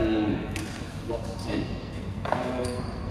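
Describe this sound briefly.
Indistinct, low-level talk echoing in a large indoor hall, in short snatches, with a few soft knocks.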